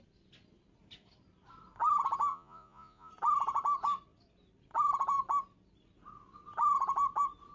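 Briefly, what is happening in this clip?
Local zebra dove (perkutut) singing.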